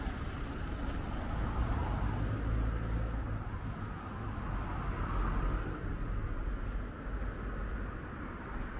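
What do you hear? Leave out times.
City street traffic: cars passing on the road, a steady rumble of engines and tyres that swells now and then as vehicles go by.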